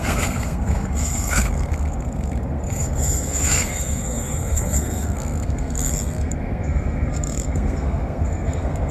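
Fishing reel being worked against a hooked sturgeon: faint clicking and scraping from the reel and rod over a steady low rumble.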